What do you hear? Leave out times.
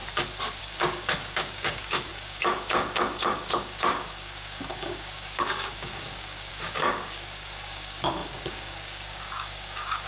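Chef's knife chopping bell pepper on a plastic cutting board.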